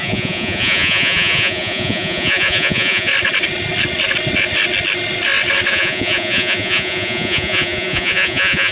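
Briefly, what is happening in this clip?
Electric motor spinning a sanding disc.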